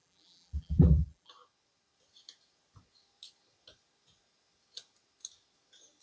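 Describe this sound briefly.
Aluminum foil tape being pressed and smoothed into a rifle stock's action-block recess.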